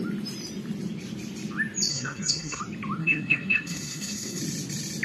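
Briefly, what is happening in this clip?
Nightingales singing and answering one another.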